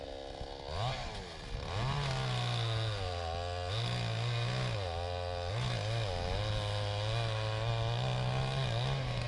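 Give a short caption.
Two-stroke chainsaw cutting into a tree, its engine note wavering up and down under load.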